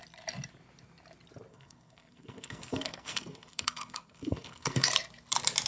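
Close-miked wet mouth sounds of eating and drinking: chewing, and slurping iced soda through a straw, coming in short spells with a quieter stretch about a second in.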